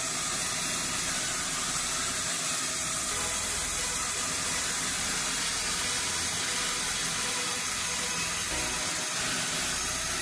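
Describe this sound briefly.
Vertical band saw running and ripping lengthwise through a log.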